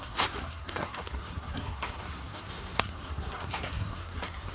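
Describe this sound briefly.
Footsteps and a loaded flat cart of potted plants rolling over a gravel path: a steady low rumble with scattered clicks and rattles throughout.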